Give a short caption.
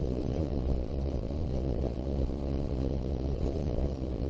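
Wind rushing over a helmet-mounted camera's microphone, with a Yamaha FZR600R's inline-four engine running steadily underneath at a constant cruising pace.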